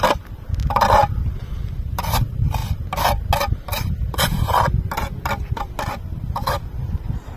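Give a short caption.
Snow and grit being scraped off frozen ground with a small hand tool, in short, irregular strokes, several in quick succession.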